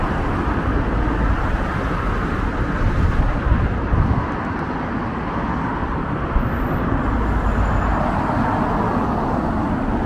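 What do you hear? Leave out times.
City street traffic.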